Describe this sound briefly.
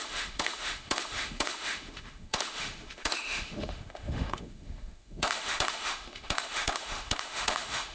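Glock pistol fired in a string of about fourteen shots.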